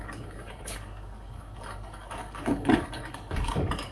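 A whisk stirring a thin milk-and-egg custard mixture in a ceramic bowl: faint soft taps and scrapes against the bowl, a little louder in the second half.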